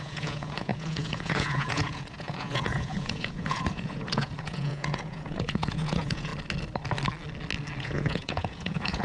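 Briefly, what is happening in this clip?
A swarm of giant honey bees (Apis dorsata) buzzing close around the microphone in a steady low hum, with many sharp clicks and crackles over it.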